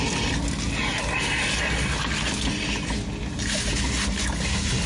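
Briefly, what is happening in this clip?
A man chewing a mouthful of burger with his mouth closed: faint wet mouth noises and small ticks over a steady low hum in a car cabin.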